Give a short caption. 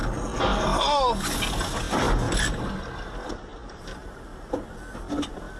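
Car crash heard from inside a passing car: over steady road noise.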